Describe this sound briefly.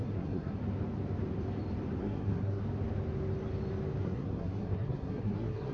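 New Holland CX8.90 combine harvester heard from inside its cab while harvesting: a steady drone of engine and threshing machinery with a constant whine running through it.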